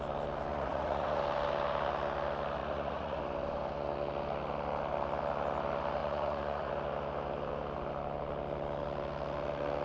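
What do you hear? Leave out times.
Steady machinery noise from the apron around a parked Boeing 767 jetliner.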